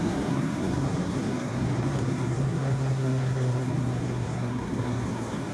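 Amphibious vehicle's engine running steadily as it crosses the water, heard from on board; a deep hum becomes more prominent from about one and a half to four and a half seconds in.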